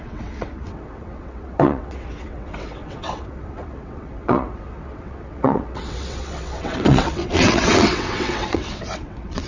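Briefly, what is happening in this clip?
Cardboard boxes being opened and handled, the flaps and packing rustling and rubbing, with several sharp single knocks of glass candle jars being set down on a wooden table.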